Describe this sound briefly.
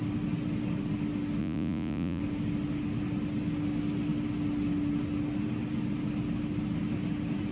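Combine harvester running, heard from inside its cab.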